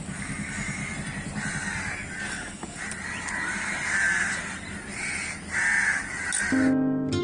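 Crows cawing over and over, a run of separate caws, some overlapping. Near the end an acoustic guitar strum starts.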